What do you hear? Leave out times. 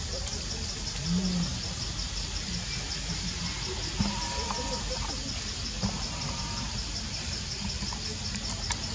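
Steady insect chorus, a continuous high, rapidly pulsing buzz, with a few faint clicks and brief short calls over it.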